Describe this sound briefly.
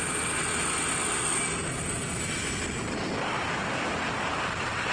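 Wind and a jump plane's engine and propeller at an open door.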